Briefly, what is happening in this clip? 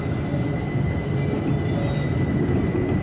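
Rhaetian Railway metre-gauge train rolling past close by on street track.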